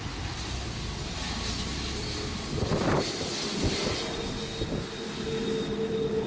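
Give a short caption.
Airbus A321neo airliner's jet engines running at low taxi power as it rolls past, a steady hum with a faint high whine, mixed with gusty wind buffeting the microphone.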